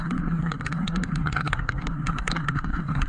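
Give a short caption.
Wind rushing over a camera mounted on a road bike's handlebars, with road rumble from the tyres as the bike rides at racing speed.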